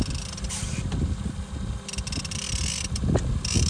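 Wind buffeting the microphone on an open boat: a loud, gusting low rumble that swells and drops unevenly, with a couple of sharp clicks near the end.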